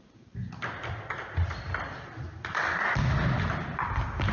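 Table tennis rally: the celluloid ball clicking sharply off the rubber-faced bats and the table top in a series of irregular hits. The loudest strike, about three seconds in, comes with a heavy low thud.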